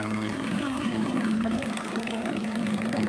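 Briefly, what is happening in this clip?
Diesel tractor engines running flat out under heavy load as two tractors chained back to back pull against each other, a steady, unbroken drone.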